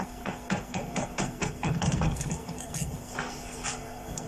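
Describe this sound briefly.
A knife cutting through a sheet of puff pastry on a metal baking tray.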